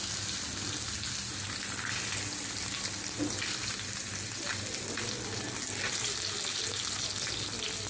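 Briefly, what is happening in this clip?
Seasoned red snapper fillets sizzling in hot oil on a flat pan as they are laid in one after another.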